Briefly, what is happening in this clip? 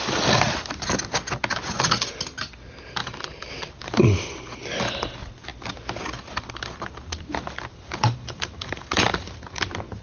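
Clear plastic packaging being handled and opened: irregular crinkling, rustling and clicking of the plastic.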